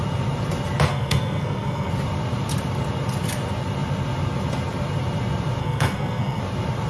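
Eggs being tapped against the rim of a glass bowl and cracked into it: a few sharp taps, two close together about half a second in and another about five and a half seconds in, over a steady low hum.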